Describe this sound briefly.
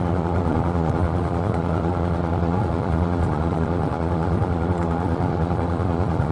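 Steady low rumble of outdoor background noise, unchanging throughout, with faint scattered ticks over it.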